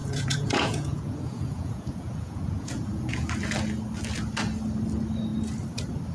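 Sparse knocks and clicks from a wooden board being handled and set on a gravel base, the loudest a single sharp knock about half a second in, over a faint low hum.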